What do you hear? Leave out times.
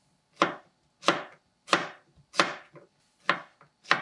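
Kitchen knife slicing onion, Korean zucchini and green onion on a wooden cutting board.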